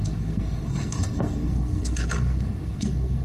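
Baralho cigano cards being drawn and laid down on stacks on a table: a handful of light, irregular clicks and taps of card on card, over a faint low hum.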